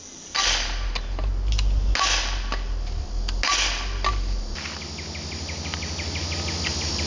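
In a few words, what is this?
pellet pistol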